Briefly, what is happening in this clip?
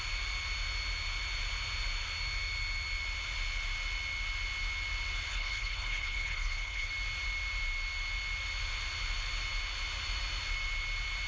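F-100 Super Sabre's J57 turbojet engine running steadily: a constant high whine over a low rumble, unchanging throughout.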